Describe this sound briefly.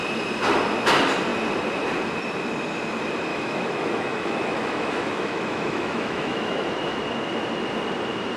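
An R160 New York City subway train runs past along the platform.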